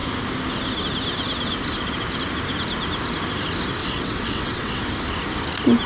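Night insects chirping in a faint, steady pulsing trill, with a single sharp click just before the end.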